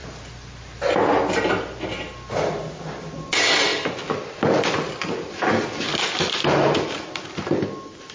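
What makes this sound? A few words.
metal tubing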